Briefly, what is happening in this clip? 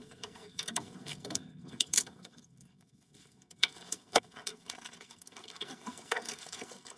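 Scattered faint clicks, taps and small metal knocks of a PEX crimp tool and brass fittings being handled as PEX pipe is connected at the valve.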